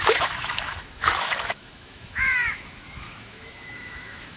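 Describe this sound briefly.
Crows cawing.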